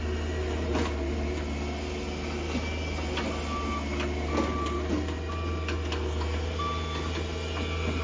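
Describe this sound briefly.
Bobcat S450 skid-steer loader working in gravel: its diesel engine drones steadily while its reversing alarm beeps in short runs of two to four beeps as it backs and turns, with occasional sharp knocks.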